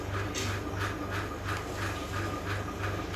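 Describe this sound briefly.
Small electric motor in a homemade cardboard model train running.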